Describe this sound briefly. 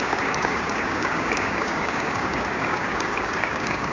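Audience applauding.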